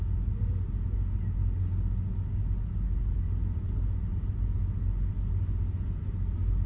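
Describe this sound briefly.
Steady low rumble inside a car's cabin.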